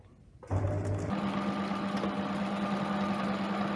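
Electric Pfaff sewing machine stitching through lining fabric: it starts about two-thirds of a second in at a lower speed, then about half a second later picks up to a higher, steady sewing speed.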